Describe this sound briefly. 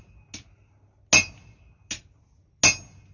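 Blacksmith's hand hammer striking an iron rod on an anvil.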